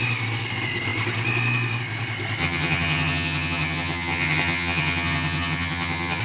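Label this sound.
car engine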